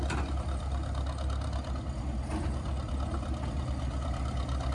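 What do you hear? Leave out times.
Engine of a vintage cable-operated crawler power shovel running steadily as the machine digs and swings a dipper of dirt, with occasional short clanks from its machinery.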